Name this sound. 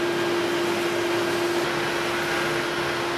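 sander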